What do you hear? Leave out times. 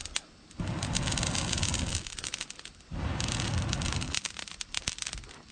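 Air blown through a long metal blow pipe into a wood fire.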